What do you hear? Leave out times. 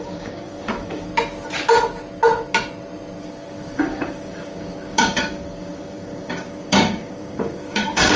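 Wooden spoon stirring and knocking against the inside of a stainless steel pot with a little oil heating in it.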